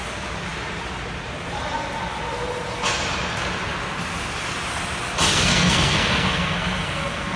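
Ice hockey arena din: a steady low rumble with faint voices, a sharp knock about three seconds in, and a loud bang about five and a half seconds in that rings on briefly.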